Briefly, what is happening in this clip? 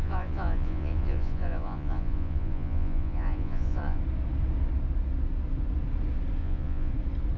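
Steady engine and road drone heard inside the cab of a Fiat Ducato camper van driving on a wet road.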